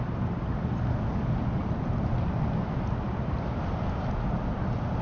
Südbrücke, Rheinufer, Köln - ships and train
near Südbrücke (train bridge), river Rhein, ships passing and a train.
(Sony PCM D-50)